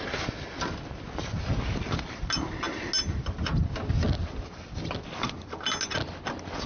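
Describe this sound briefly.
Wrench clinking and clicking on the bolts and housing of a 1948 Farmall M's starter as it is unbolted, in clusters of sharp metallic clicks with quieter gaps between. The starter is coming off so its armature can be turned off a suspected bad spot.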